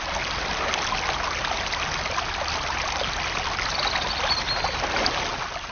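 Shallow stream rushing over rocks: a steady rush of water that fades out at the end.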